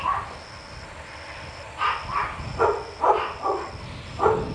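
A dog barking, short barks coming in quick pairs every second or so.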